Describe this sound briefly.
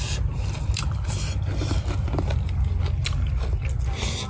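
Close-up eating sounds: a person chewing and crunching raw prawns and fresh vegetables, with sharp crackles scattered throughout over a steady low rumble.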